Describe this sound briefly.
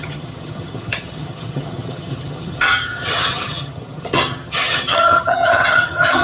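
A rooster crowing a few times.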